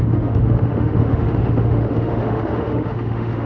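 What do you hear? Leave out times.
Boat engine running steadily with a constant low drone.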